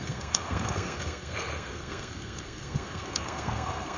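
Palette knife mixing paint on a palette: a few faint taps and soft scrapes as the paint is worked together.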